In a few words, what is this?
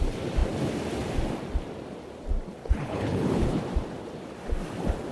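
ocean waves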